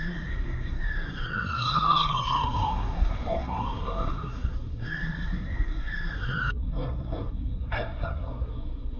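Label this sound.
siren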